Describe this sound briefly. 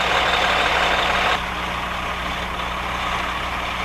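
Semi-truck diesel engine running low and steady as the tractor backs its trailer up to a loading dock.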